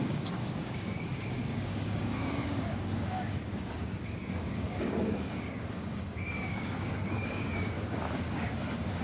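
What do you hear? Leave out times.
Diesel engine of a Sinotruk HOWO crane truck running steadily as it pulls a lowbed trailer past, a dense low rumble.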